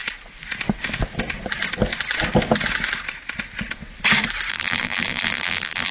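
Irregular crackling and clicking with rustling, thickening into a denser, louder hiss about two-thirds of the way through.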